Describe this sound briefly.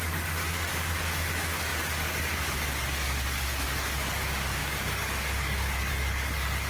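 A motorboat's engine running under way, a steady low drone over rushing wind and water.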